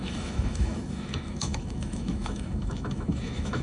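A few faint clicks, with one sharper click about one and a half seconds in, from a steel screwdriver shifting against the energised magnetic base of a Hitachi MB-21A magnetic drill.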